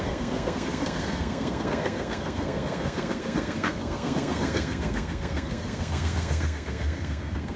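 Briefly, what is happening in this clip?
Freight train cars rolling past close by: a steady loud rumble with the clickety-clack of wheels over the rail joints.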